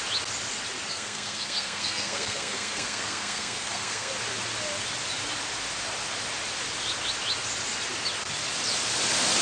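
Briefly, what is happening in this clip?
Steady rush of falling water with a few short, high bird chirps.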